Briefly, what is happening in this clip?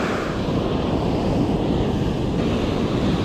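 Ocean surf breaking and washing up the sand, with wind rumbling on the microphone.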